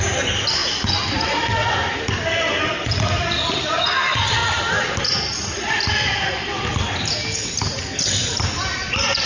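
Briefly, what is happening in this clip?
Basketball bouncing on a hardwood gym floor during play, with a few short squeaks and players' and onlookers' voices echoing through the large hall.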